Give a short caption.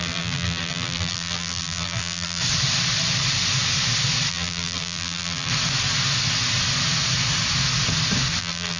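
Pork and vegetables sizzling steadily in a frying pan as they are stir-fried, over a steady low hum.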